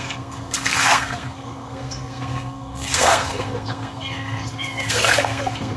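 Three short splashes on the reservoir's surface, about two seconds apart, with faint bird chirps near the end.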